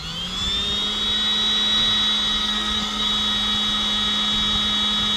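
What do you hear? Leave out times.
Handheld electric air pump starting up after a couple of clicks.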